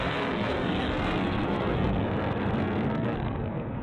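Jet engines of three fighter jets flying low overhead in formation: a loud rushing jet noise that comes on suddenly and eases off near the end.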